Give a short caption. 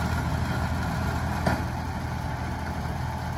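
Ford 4110 tractor's three-cylinder engine running steadily under load while it pulls and drives a New Holland 489 haybine mowing hay.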